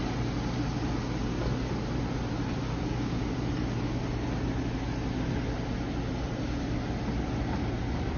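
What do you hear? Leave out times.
Steady mechanical hum and hiss of a room's running appliance or fan.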